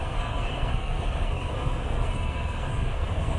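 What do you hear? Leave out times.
Passenger train running at speed: a steady low rumble of the carriage and its wheels on the track.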